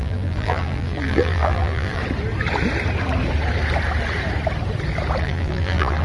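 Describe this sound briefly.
Calm sea lapping gently at a sandy shore, over a steady low rumble.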